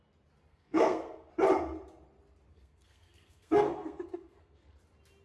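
A dog barking at a stranger in the house: three sharp barks, the first two close together and the third about two seconds later.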